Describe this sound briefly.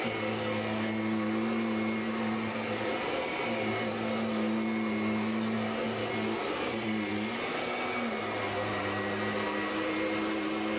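Kirby Ultimate G-Series Diamond Edition upright vacuum cleaner running steadily while it is pushed back and forth over carpet. The loud motor hum wavers slightly with the strokes.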